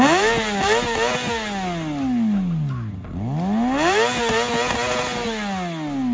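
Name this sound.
motorcycle exhaust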